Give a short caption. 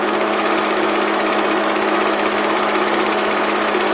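Home-movie film projector running steadily: a constant mechanical whirr of the film transport.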